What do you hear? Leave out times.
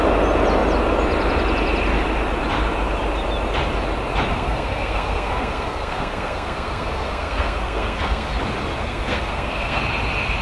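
High Speed Train with diesel power cars running away into the distance.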